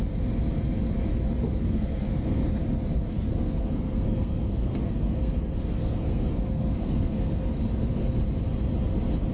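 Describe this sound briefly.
Jet airliner cabin noise in flight: a loud, steady rumble of engines and airflow, with a faint constant tone held through it.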